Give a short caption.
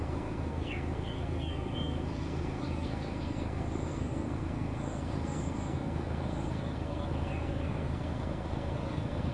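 Outdoor ambience of scattered small birds chirping and calling over a steady low hum.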